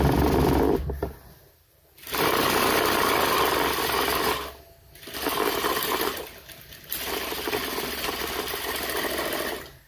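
Juki industrial sewing machine stitching a corner seam through cotton fabric, in four runs separated by short pauses. The first run, about two seconds long, is the loudest.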